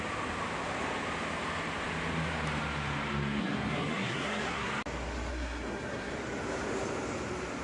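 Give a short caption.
Highway traffic: intercity coaches and cars passing at speed on a toll road, a steady rush of engines and tyres.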